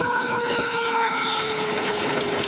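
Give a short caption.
Fire truck siren sounding one long steady tone whose pitch falls slowly throughout.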